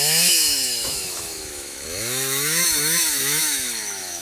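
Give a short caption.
Stihl chainsaw cutting teak.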